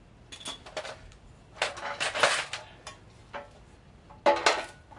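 Metal parts of an industrial sewing machine's steel table stand clanking and rattling as they are handled and bolted together. There are a few light clicks, then a longer rattle about two seconds in, and two sharp clanks near the end.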